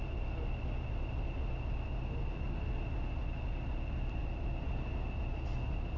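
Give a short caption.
English Electric Class 40 diesel locomotive's 16-cylinder engine running steadily, a deep low rumble under a constant high turbocharger whistle.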